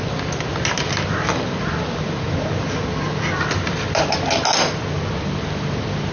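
Small hard clicks and taps of a miniature model car being handled in the fingers: a few faint ones about a second in, then a quick cluster of louder clicks a little past the middle, over a faint steady low hum.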